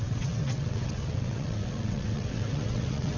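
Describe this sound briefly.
A motor engine running steadily.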